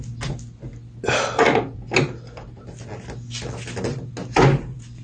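Scattered clicks and knocks of hands and a tool working at the car's hood bolts, with one louder knock near the end, over a steady low hum.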